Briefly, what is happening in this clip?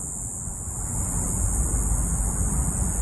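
Unbroken, very high-pitched insect shrill, which the recorder cannot identify and wonders is a cicada.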